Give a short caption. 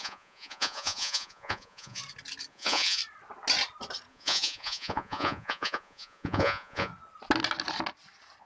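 Kitchen dishes and utensils clinking and knocking as they are handled at a worktable.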